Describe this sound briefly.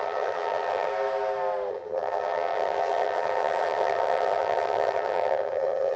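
Southern Pacific 18, a narrow-gauge steam locomotive, sounds its chime whistle for a grade crossing: two long blasts, a brief one.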